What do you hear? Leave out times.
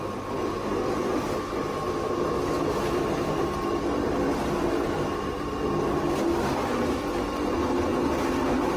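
Swimming pool circulation pump running steadily, with water rushing through the plastic pipework and a thin steady whine over the noise.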